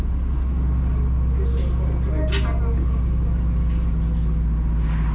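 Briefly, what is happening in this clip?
Car engine and road noise heard from inside the moving car, a steady low drone.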